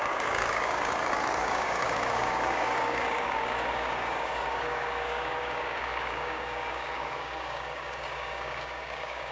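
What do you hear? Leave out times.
MTZ-80 tractor's four-cylinder diesel engine working under load, pulling a three-bottom plough through sod.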